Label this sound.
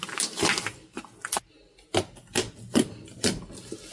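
slime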